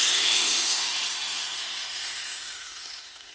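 Hikoki G13SN2 900 W angle grinder with a flap disc, switched off after a brief run and coasting down, its whine falling in pitch and fading out over about four seconds. It has no brake, so it takes a long time to stop.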